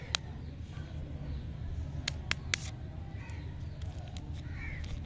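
Plastic lollipop wrapper crinkling and crackling as it is peeled off by hand. Sharp crackles come in small groups, three at the start, three about two seconds in and a cluster near the end, over a steady low rumble.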